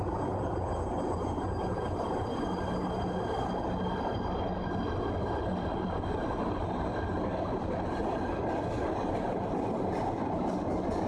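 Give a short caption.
PATH PA5 subway train pulling out of the station and running past on the rails with a steady loud rumble.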